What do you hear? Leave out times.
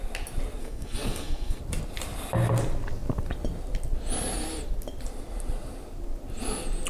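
Close-miked chewing and mouth smacking of soft shrimp and lobster ravioli in tomato sauce, with many small wet clicks and smacks.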